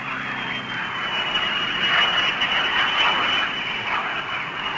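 F-4 Phantom II's twin General Electric J79 turbojets running on the ground: a steady rushing roar with a high, near-steady turbine whine over it.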